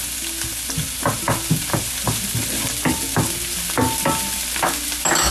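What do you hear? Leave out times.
Chopped shallots and garlic sizzling in olive oil in a nonstick frying pan, stirred with a wooden spatula. A steady sizzle runs under frequent short scrapes and taps of the spatula on the pan.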